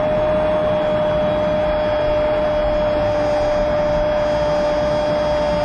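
A Spanish-language football commentator's long, drawn-out goal cry, held on one steady pitch for the whole stretch over stadium crowd noise.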